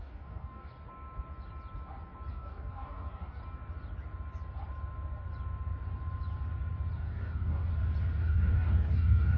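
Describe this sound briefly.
General Electric diesel locomotive approaching with a passenger train, its engine rumble growing steadily louder, over a steady whine.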